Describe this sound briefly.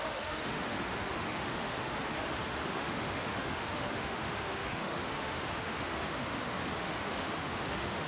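A crowd clapping their hands in sustained, dense applause that holds steady throughout.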